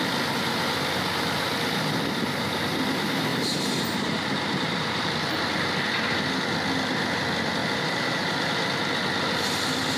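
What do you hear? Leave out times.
Pipe handling machine running steadily as it delivers and receives pipe, a continuous mechanical drone. Short bursts of hiss come through.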